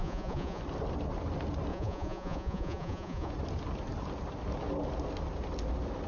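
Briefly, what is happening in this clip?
Steady rain ambience: an even rush of rain over a continuous deep low rumble, with scattered sharp ticks.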